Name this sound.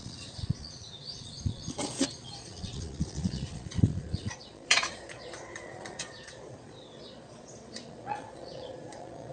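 bicycle pedal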